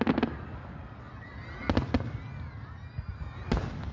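Aerial fireworks shells bursting: a quick cluster of sharp bangs at the start, a couple more around the middle and a loud bang near the end, over a steady low rumble from the display.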